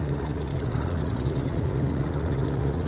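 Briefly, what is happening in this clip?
Steady low hum of a boat motor running.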